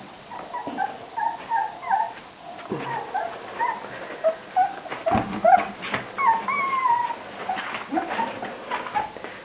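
A litter of month-old Border Collie puppies whining in many short, high, overlapping calls, with a longer sliding call a little after the middle. A knock sounds about halfway through.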